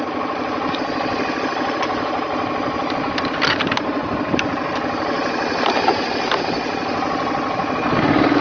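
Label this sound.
vehicle engine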